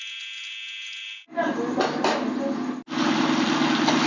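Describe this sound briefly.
Steady hiss and sizzle of potato curry cooking in a steel kadhai on a gas stove, with a few light scrapes of a steel spatula against the pan.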